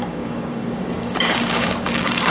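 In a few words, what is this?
plastic bag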